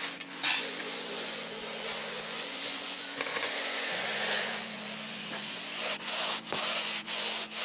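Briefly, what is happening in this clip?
A hand rubbing and smoothing canvas cloth down onto a contact-cemented surface: a steady rough brushing hiss.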